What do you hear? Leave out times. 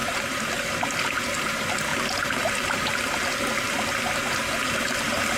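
Water running into a bathtub: a steady pouring rush with fine crackling, growing slowly louder.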